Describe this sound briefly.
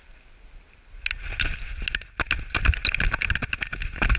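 Raw audio from an action camera strapped to a galloping dog's back. The dog's running stride jolts the camera mount in a fast, irregular train of knocks, over a steady rush of wind.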